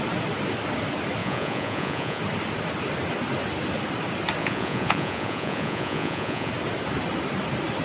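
Steady rush of a rocky river flowing over and around boulders, with two or three light clicks about halfway through.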